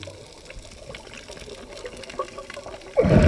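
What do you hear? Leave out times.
Scuba diver's regulator breathing heard underwater.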